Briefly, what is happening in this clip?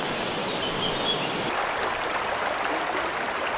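Steady rushing of river water.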